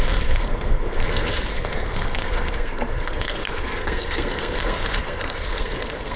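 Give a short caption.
Riding a bicycle, heard from a camera on the bike: steady wind rumble on the microphone with a faint steady hum, and scattered sharp clicks and rattles throughout.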